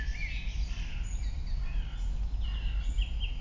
Königsheide, Berlin - forest ambience at the pond
7:00 drone, trains, frog, crows, more birds